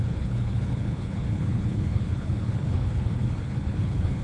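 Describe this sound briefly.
Steady low road and engine rumble heard from inside the cabin of a BMW driving along at a steady pace.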